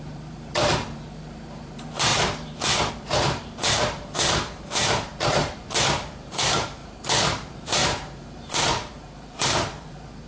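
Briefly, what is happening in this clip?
Typewriter keys struck one at a time, about eighteen strikes.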